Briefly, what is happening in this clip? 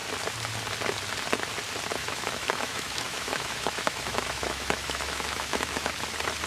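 Steady rain falling on bamboo foliage: an even hiss of many drops, with single drips standing out.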